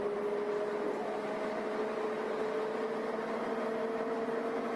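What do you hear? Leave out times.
Karosa B941 articulated city bus running under way.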